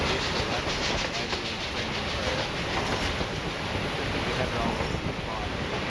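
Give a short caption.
Narrow-gauge passenger train running along the rails, heard from on board: a steady rumble with wheel clatter.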